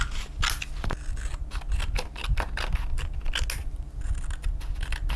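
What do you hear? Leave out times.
Scissors cutting through a paper pamphlet in a run of quick snips and paper rustles, over a low steady hum.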